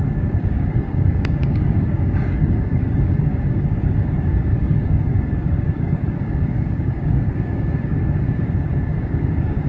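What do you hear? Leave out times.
Airliner cabin noise in flight: a steady low rumble of jet engines and rushing air heard at a window seat.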